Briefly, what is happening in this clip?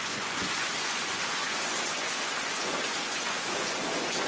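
Heavy rain falling steadily during a violent thunderstorm.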